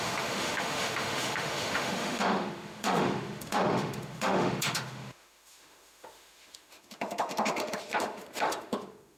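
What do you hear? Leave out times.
Hammer blows on a rusted steel bracket of a bus's inner wheel arch.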